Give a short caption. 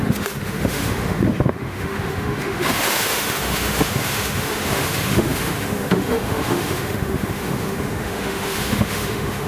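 Choppy sea water rushing and splashing along the side of a fishing boat, with wind buffeting the microphone and a steady low hum of the boat underneath.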